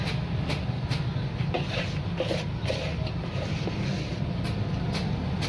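Steady low rumble of background machinery or traffic, with light clicks about three times a second; it cuts off abruptly just before the end.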